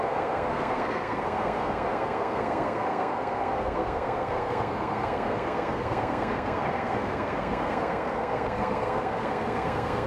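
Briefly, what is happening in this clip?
Running noise inside a Toei 10-300 series subway car: a steady rumble of wheels on rail, heard from inside the car underground.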